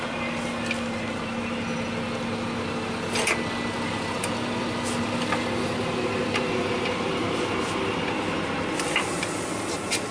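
A steady mechanical hum and drone, with a few faint sharp clicks.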